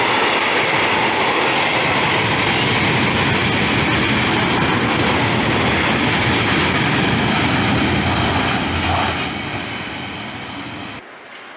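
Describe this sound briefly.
Freight train rolling past close by: a steady, loud rumble and clatter of wagon wheels on the rails.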